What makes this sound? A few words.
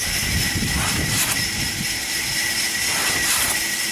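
hand saw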